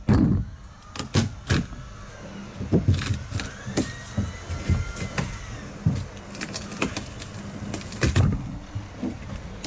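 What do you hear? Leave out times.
Hammer driving a chisel into the rotten plywood core of a fibreglass boat transom.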